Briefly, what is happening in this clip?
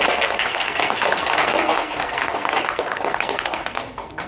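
A small audience applauding with hand claps.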